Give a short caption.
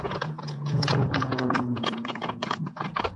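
Hand tools clicking and tapping, quick and irregular, while tightening the mounting hardware of an LED pod light.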